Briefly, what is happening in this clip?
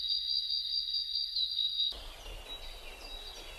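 Woodland nature ambience.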